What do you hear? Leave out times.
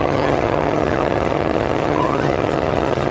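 Steady background hum, a low, even drone that holds unchanged throughout.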